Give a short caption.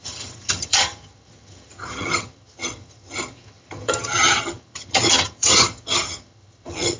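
Electrical cable being stripped by hand.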